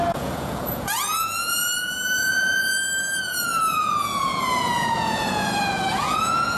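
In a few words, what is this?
ambulance siren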